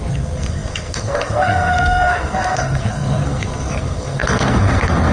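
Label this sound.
rooster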